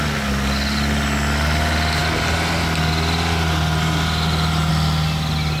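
Game-drive vehicle's engine idling steadily, a low even hum.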